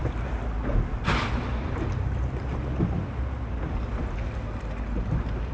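Wind rushing over the microphone on a boat on the water, over a steady low rumble, with one brief louder gust or splash about a second in.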